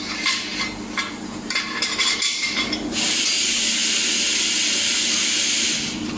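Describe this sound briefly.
Laser-cut steel sheet being bent by hand along its perforated fold lines with a hand tool: a run of sharp metallic clicks and knocks.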